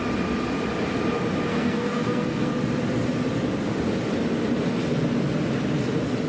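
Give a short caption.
Fertagus double-deck electric multiple unit pulling out and passing close by.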